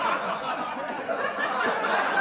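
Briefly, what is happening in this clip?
Laughter: a continuous run of chuckling with no words.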